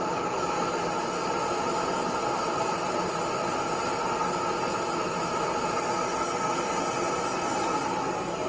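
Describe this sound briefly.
Gas blowtorch flames roaring steadily against the hot-bulb head of a Lanz Bulldog single-cylinder hot-bulb engine, preheating it for starting.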